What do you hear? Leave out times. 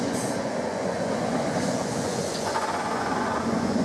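Class 321 electric multiple unit running past alongside the platform: a rumble of wheels on the track with a steady hum and occasional clicks.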